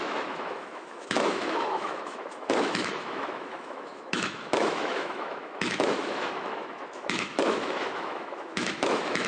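Super Power 8609 multi-shot firework cake (battery) firing: about a dozen sharp reports, roughly one every second, some in quick pairs, with a steady crackling hiss of the bursting stars in between.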